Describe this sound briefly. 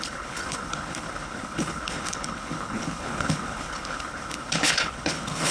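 Origami paper being folded and creased by hand: light scattered paper taps and rustles.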